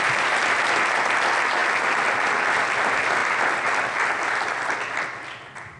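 Audience applauding, the clapping fading out about five and a half seconds in.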